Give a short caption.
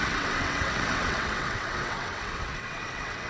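Kawasaki Ninja 300's parallel-twin engine running steadily at cruising speed, mixed with steady wind rush at the helmet microphone.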